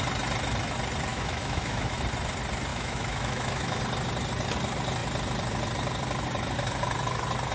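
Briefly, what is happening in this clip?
Scania R tractor unit's diesel engine idling steadily.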